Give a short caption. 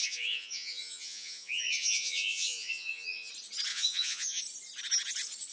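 Several songbirds singing together in a dense chorus of overlapping chirps, trills and quick whistled glides.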